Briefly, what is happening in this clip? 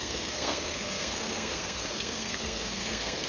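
Small stream running steadily, water spilling over rocks into a pool.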